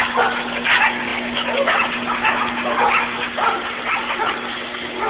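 Black pit bull making short, faint, irregular sounds, a few a second, with her toy held in her mouth, over a steady low hum.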